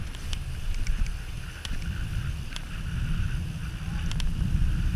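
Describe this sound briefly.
Wind rushing over the microphone of a camera riding on a bicycle coasting fast downhill on a paved road, with a steady low rumble and a few sharp knocks from bumps in the road.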